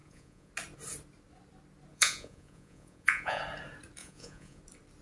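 Mouth sounds of eating an ice lolly: three sharp smacks, the last followed by a short slurp.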